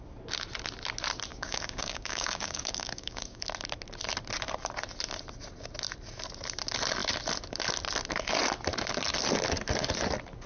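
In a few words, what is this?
card pack wrapper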